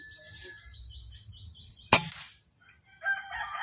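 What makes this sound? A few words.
air rifle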